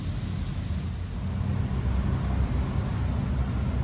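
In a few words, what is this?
traffic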